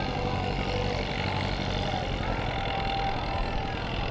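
Farm tractor engine idling steadily, hooked to a pulling sled and waiting for the start flag.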